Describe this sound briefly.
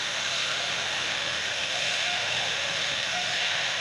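Boeing 787 airliner's twin jet engines spooling up to takeoff power on a wet runway.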